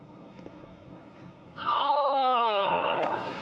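A person's loud, drawn-out vocal cry, wavering and falling in pitch, lasting about two seconds from about halfway through; before it only quiet outdoor background.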